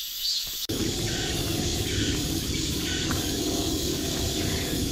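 Summer insects calling in a pulsing rhythm, about three pulses a second. About half a second in, the sound cuts abruptly to a steadier rough outdoor noise, with the insect calls still faintly above it.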